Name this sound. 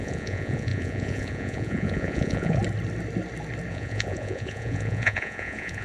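scuba bubbles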